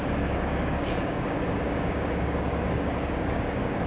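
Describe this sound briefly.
Steady low rumbling background noise, even in level throughout.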